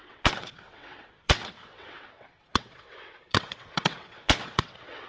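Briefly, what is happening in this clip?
Shotgun fire from several guns shooting at driven birds.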